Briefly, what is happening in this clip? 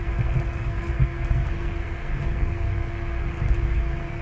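Computer keyboard typing: irregular key clicks at a slow pace, over a steady electrical hum.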